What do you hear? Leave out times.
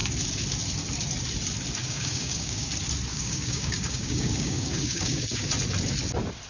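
Hailstorm: hail and rain pelting down in a steady dense rush, with many sharp ticks of hailstones striking.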